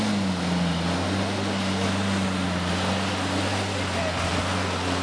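Off-road 4x4 engine running under load as the vehicle churns through deep mud: a steady drone that dips slightly in pitch about half a second in, then holds.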